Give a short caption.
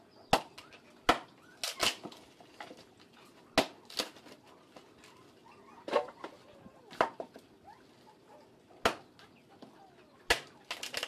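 A blade chopping wood.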